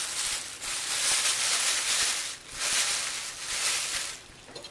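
Plastic bag of tapioca powder rustling and crinkling as it is handled over the mixing jug, in three long surges.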